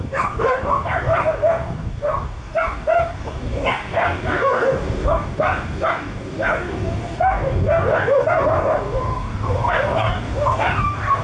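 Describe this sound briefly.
Long-tailed macaques calling.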